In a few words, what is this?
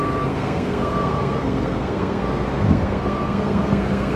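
manlift alarm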